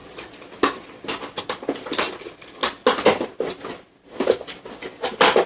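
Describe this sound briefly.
Rummaging: small hard objects clicking, tapping and rustling as they are moved about in a search. The taps are irregular and soft.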